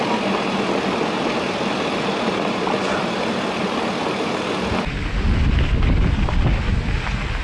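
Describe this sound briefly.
E-mountain bike ride on a dirt trail.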